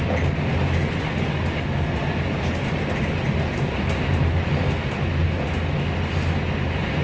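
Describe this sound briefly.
Inside a moving passenger train: steady low rumble of the wheels running on the rails, with a few short clicks or knocks.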